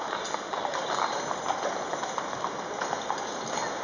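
Hooves of many horses in a mounted column clip-clopping, a dense irregular patter of overlapping hoofbeats.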